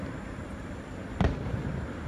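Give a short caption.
Aerial firework shells bursting in the distance: about eight sharp booms at irregular intervals, two of them in quick pairs, over a steady background of noise.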